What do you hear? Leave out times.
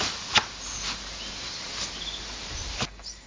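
Wooden canvas stretcher bars being knocked into place.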